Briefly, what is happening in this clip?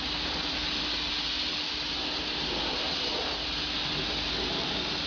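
Compressed air hissing steadily from a paint spray gun as it sprays paint onto a car body.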